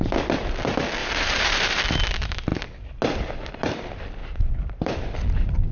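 Fireworks bursting: a string of sharp bangs at uneven intervals, some in quick pairs. A crackling hiss of sparks fills the gap between them about a second in.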